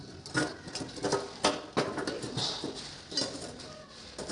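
Stainless steel surgical forceps clinking and clicking against one another as they are handled and laid out on a draped instrument tray, in a string of irregular sharp clicks.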